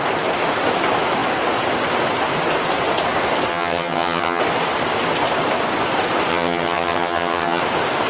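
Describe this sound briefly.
Rain falling steadily: an even hiss of many drops that holds the same level throughout.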